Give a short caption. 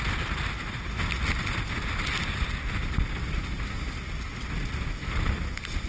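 Wind and rushing water aboard a Dazcat 1150 catamaran sailing fast: a steady hiss of water along the hulls.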